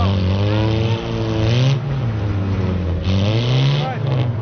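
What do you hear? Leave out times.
Car engines revving up and down again and again as one car tows another out of deep snow on a strap, tyres spinning and throwing snow.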